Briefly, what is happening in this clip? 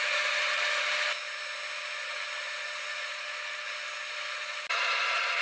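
Steady hiss and buzz of shop work in short edited clips, changing abruptly at each cut; the loudest stretches are a TIG welding arc on aluminium intercooler pipe.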